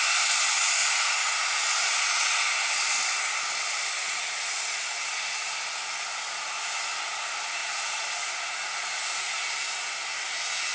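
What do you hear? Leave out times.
Twin Pratt & Whitney Canada PW545C turbofans of a Cessna Citation XLS+ whining at taxi power.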